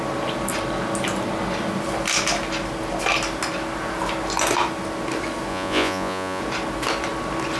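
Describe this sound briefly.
Salted peanuts crunching between the teeth while being chewed with the mouth closed.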